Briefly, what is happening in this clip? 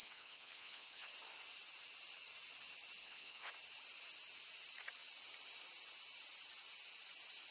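A chorus of cicadas singing steadily and loudly, a continuous high hiss that does not let up.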